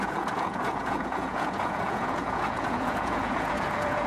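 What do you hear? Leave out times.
Homemade railbike, a bicycle with wheel guiders and a double-wheel outrigger, rolling along steel rails: a steady rumble and rattle of its wheels on the track.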